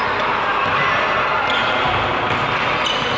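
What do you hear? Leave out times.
Basketball game play: a ball bouncing on the court, with short high squeaks scattered through and a steady hum of voices in the hall behind.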